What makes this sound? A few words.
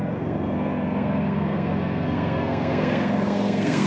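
airplane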